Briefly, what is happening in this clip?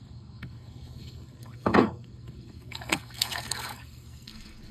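Sounds of a fishing kayak on the water.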